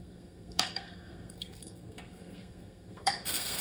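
Mostly quiet, with a soft clink of a spoon against a ceramic soup bowl about a second in, then a short wet slurp of pho broth and noodles from the spoon near the end.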